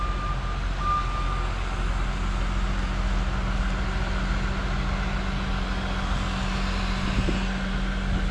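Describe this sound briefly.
Engine of heavy construction equipment running steadily.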